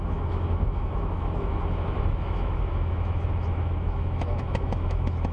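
Steady road and engine noise inside a car's cabin at highway speed, dominated by a low drone, with a short run of faint clicks about two-thirds of the way through.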